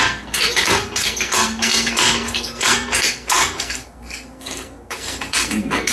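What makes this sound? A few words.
engine hoist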